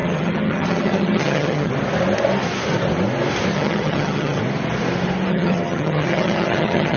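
Historic car engines running and revving, with repeated rising sweeps in pitch over a steady engine drone.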